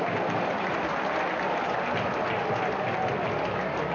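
Football stadium crowd applauding and shouting in reaction to a near chance on goal that ends with the goalkeeper on the ground. The noise eases off gradually.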